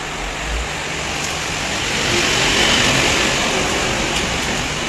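Heavy monsoon rain falling steadily, with a water tanker truck passing on the wet road: its engine rumble and tyre hiss swell to a peak about halfway through, then ease off.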